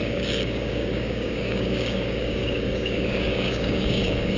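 Small boat's motor running at a steady pace, a low even drone.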